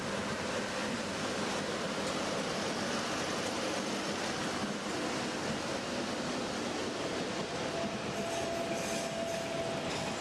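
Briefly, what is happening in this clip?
Caledonian Sleeper coaches running past at close range, a steady wheel-on-rail rumble as the train gathers speed, with a few brief wheel squeals.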